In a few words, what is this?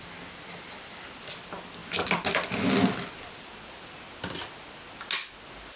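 plastic housing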